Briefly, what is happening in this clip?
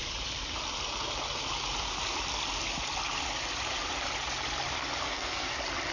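Steady rushing of a creek flowing.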